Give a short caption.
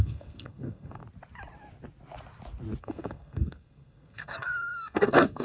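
Young Siamese-tabby kitten mewing.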